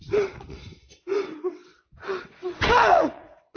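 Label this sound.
human breathing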